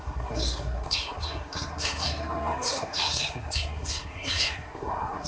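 Small birds chirping faintly: many short, high chirps, several a second.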